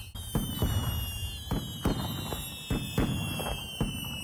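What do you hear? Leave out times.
Fireworks going off in a continuous barrage: many sharp bangs and crackles.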